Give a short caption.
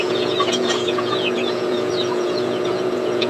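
Chickens clucking in short calls here and there, over a steady hum.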